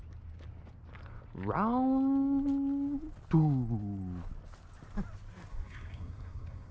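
A man's voice holding one long wordless sung note, rising into it about one and a half seconds in, then a second note that slides downward around three and a half seconds in. A steady low rumble runs underneath.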